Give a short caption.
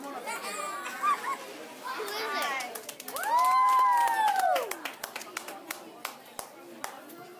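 Room full of children and adults chattering.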